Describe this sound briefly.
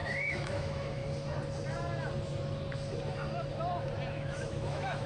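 Scattered, distant shouting from rugby players and sideline spectators over a steady low hum and rumble.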